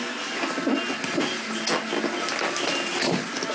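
Hands handling a cardboard box while opening it: scattered sharp clicks and light scrapes of card, the loudest click about three seconds in.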